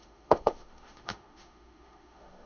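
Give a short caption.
Trading cards being handled on a table: a few short, sharp taps and clicks.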